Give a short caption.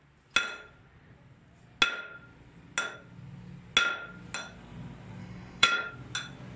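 Metal being struck.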